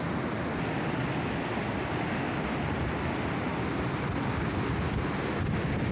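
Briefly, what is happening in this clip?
Shallow rocky river rushing over cobbles and boulders in small rapids, a steady wash of water noise.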